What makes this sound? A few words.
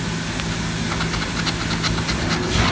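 lottery ticket scratching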